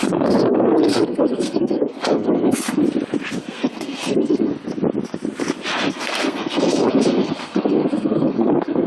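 Footsteps trudging on beach sand, with wind gusting and rumbling on the microphone.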